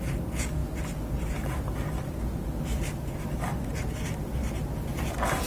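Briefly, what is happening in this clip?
Felt-tip marker pen writing by hand on a small piece of paper: short, irregular scratching strokes with brief pauses between them.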